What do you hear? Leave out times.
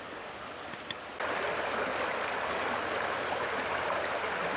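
Small woodland creek flowing over shallow riffles: a steady rush and gurgle of running water.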